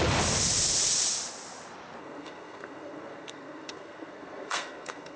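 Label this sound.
blast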